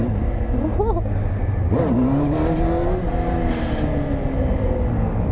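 Honda RR sport bike's inline-four engine under throttle: quick revs in the first second, a sharper rise at about two seconds, then the pitch slowly falls as the rider eases off. Wind rumble on the head-mounted camera lies underneath.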